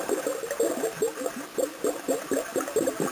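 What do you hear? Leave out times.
Bubbling and water gurgling heard through an underwater microphone.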